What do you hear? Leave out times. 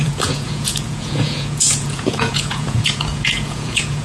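Close-up eating sounds: a person biting and chewing fried chicken eaten by hand, with many sharp wet clicks and crunches scattered irregularly, over a steady low hum.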